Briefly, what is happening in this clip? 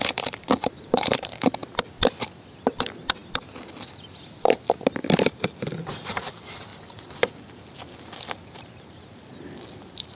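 A pointed tool scraping and picking at gritty, crumbly rock and soil: a scattered run of sharp clicks and crunches, with a few longer scrapes.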